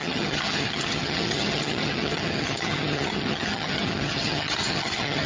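Supermarket background noise: a steady din with a low hum and rapid, irregular light clattering.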